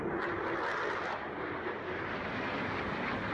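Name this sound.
aircraft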